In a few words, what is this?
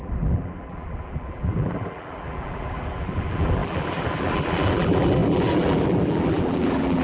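jet airliner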